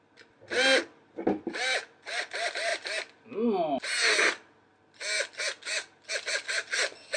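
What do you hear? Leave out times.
Ingco cordless drill's 550 motor pulsed by many short trigger pulls in quick succession.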